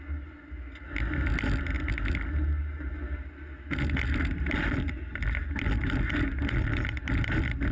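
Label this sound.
bobsleigh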